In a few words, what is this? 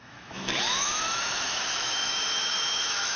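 vacuum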